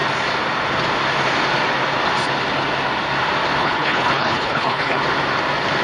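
Steady road and engine noise of a car driving along a city street, heard from inside the car, with no change in level throughout.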